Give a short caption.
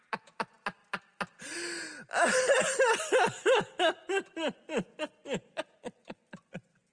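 A man laughing.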